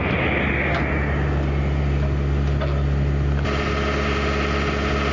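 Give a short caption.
A towed artillery howitzer firing a single round.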